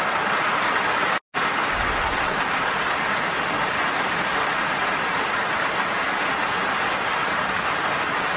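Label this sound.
rain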